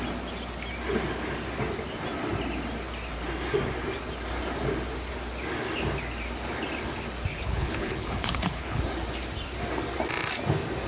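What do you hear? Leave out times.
Steady, high-pitched drone of insects.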